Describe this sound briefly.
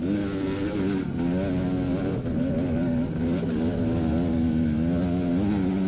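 Kawasaki KMX125's single-cylinder two-stroke engine, fitted with a V-Force 3 reed valve, being ridden hard, its pitch repeatedly rising and falling as the rider works the throttle and gears.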